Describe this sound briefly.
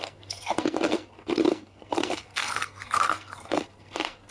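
A person biting and chewing mouthfuls of hard crushed clear ice: a rapid run of sharp cracks and crunches.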